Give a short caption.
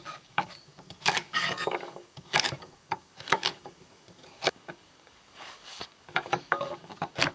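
Chef's knife chopping carrots on a wooden cutting board: a run of sharp, uneven knocks.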